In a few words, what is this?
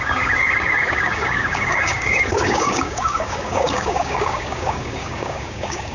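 fishing reel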